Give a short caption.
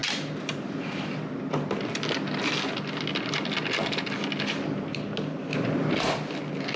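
Small screwdriver and fingers clicking and scraping on a laptop's plastic bottom case while small screws are driven in, a string of irregular sharp clicks with a steady low hum underneath.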